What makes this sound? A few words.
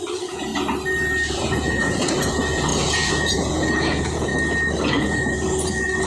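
backhoe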